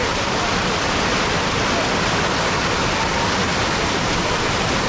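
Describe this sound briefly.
Waterfall tumbling over rock terraces into a pool: a loud, steady rush of water.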